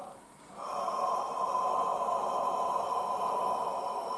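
A man's long, deep breath, about three and a half seconds of steady airy rush starting about a second in, followed by a short pause and the start of another breath near the end.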